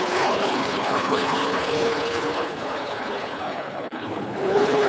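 Dirt-track race car engines running at low speed under a caution, their pitch wavering up and down, with one engine rising in pitch and getting louder near the end.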